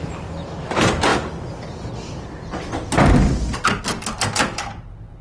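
A door knocked twice, then slammed shut hard a little over two and a half seconds in, followed by a quick run of clicks from its latch or lock.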